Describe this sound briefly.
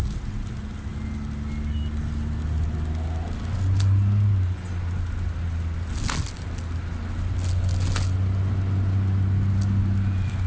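Car engine and road noise heard from inside the cabin while driving.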